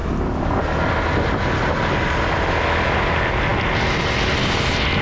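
Small motorcycle's engine running steadily with wind rushing past, heard from the pillion seat while riding.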